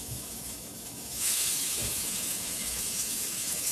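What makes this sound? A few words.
frying food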